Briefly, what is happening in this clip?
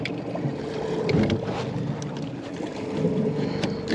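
Outboard motor running steadily at trolling speed, a constant hum, with water noise along the boat.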